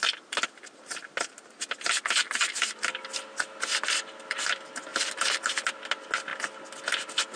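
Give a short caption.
Wooden spatula stirring a chunky, oil-dressed beet salad in a plastic bowl: quick, wet scraping and clicking strokes.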